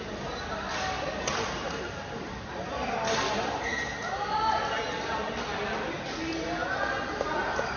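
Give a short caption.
Badminton hall: sharp racket strikes on shuttlecocks, a few at a time with pauses between, echoing in a large hall over the chatter and calls of players and spectators.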